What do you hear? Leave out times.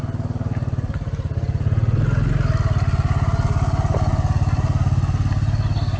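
An engine running steadily close by.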